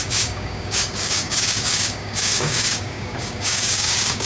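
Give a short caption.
Hose-fed air nozzle blasting into a mink fur vest in a dozen or so short hissing bursts.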